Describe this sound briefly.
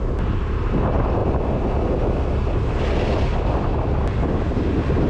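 Wind buffeting the microphone on a moving motorbike taxi, over the steady road and engine noise of the scooter.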